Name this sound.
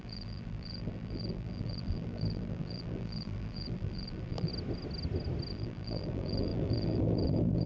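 cricket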